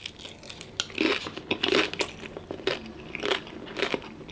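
A person biting into a taco and chewing it, with irregular crunches of the shell and wet mouth sounds.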